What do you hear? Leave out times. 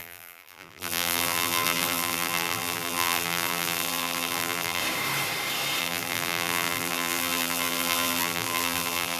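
Handheld power tool working on the bare metal of a stripped Scout 800's front frame, with a steady whine under a harsh rubbing noise.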